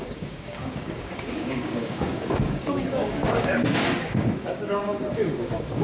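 Cardboard boxes set down onto a concrete floor: two thuds about half a second apart, around three and a half seconds in, over men's voices chatting in a large room.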